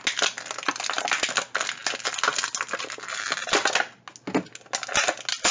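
Clear plastic toy packaging crinkling and crackling as hands work to open it and get a mini figure out. Dense, rapid crackles with a short lull about four seconds in.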